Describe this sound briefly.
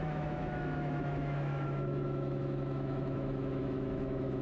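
Turbocharged Honda drag car engine heard from inside the car under hard acceleration.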